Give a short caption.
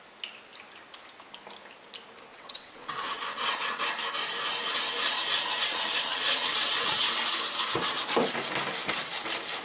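Stiff brush scrubbing a wet die-cast model car body, bristles rasping on the metal.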